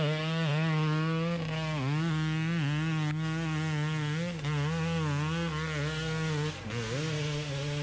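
Dirt bike engine held at high, steady revs, with a few brief dips in revs, then cut off abruptly near the end.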